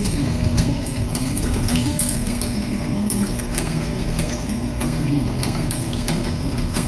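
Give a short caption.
Sunnen cylinder honing machine running with 280-grit fine stones stroked up and down in a cast-iron-sleeved Honda H22 cylinder bore: a steady low hum that wavers in pitch, with many faint ticks. It is the finishing pass that brings the bore to size and cuts the crosshatch for ring seating.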